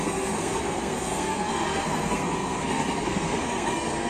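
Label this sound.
passenger train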